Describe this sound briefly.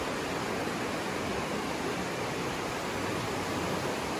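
The Aare river rushing through its narrow gorge.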